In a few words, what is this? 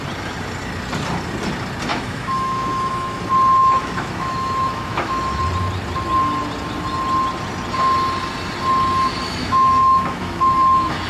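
telehandler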